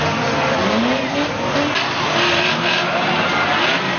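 Several banger racing cars revving their engines, with pitch rising and falling, while tyres skid and squeal on the track; a few sharp knocks come about one and a half to two and a half seconds in.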